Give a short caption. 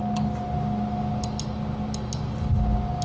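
Computer mouse and keyboard clicking: scattered sharp clicks, several in quick pairs, over a steady electrical hum.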